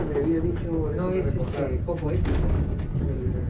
Del Faro Ibilbidea, San Sebastián, Gipuzkoa, Espagne - finiculare 02
finicular
Captation : ZOOMH6
Gipuzkoa, Euskadi, España, 28 May 2022, 17:30